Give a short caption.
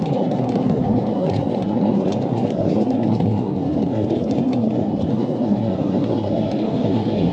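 Steady low rumble of a vehicle driving along the road, heard from inside, with scattered light ticks over it.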